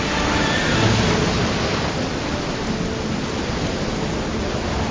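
Recorded hurricane storm: heavy rain hissing with a deep rumble underneath, the rain swelling louder about a second in.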